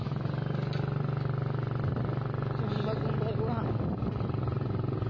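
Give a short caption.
Motorcycle engine running steadily under way, with a low continuous hum, briefly swelling louder with a rising and falling sweep late on.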